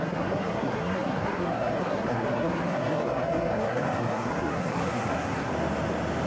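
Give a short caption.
Taxiing jet airliners' engines running at low taxi power.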